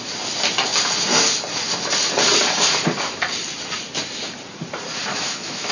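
Stiff paper cards being handled on a table: rustling and sliding with a scatter of light taps and clicks.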